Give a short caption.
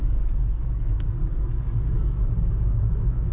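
Low, steady rumble of a car on the move, the 2008 Nissan Grand Livina being driven along the road.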